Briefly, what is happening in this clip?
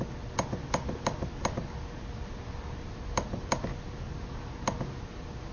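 Computer mouse clicking repeatedly on a calculator emulator's down-arrow key.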